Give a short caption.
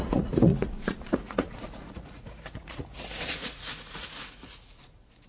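Footsteps crunching and scuffing on a stony dirt trail, irregular and close, over a low rumble of wind on the microphone.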